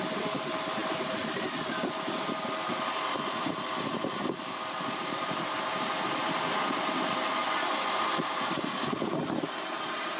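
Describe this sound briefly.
Busy street traffic noise.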